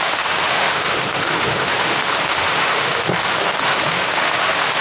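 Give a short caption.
Steady rain falling.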